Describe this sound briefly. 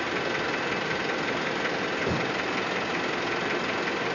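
Emergency vehicles idling at a crash scene: a steady engine rumble with a constant hum.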